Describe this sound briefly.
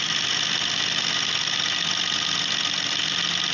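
Embroidery machine stitching steadily, its needle running at a fast, even rate.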